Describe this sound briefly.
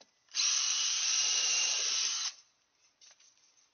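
Cordless drill driving wood screws into a wooden board.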